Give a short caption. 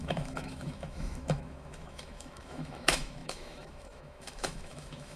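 Plastic shrink wrap on a trading-card box being cut and peeled off: irregular crinkles, clicks and scrapes of the cellophane.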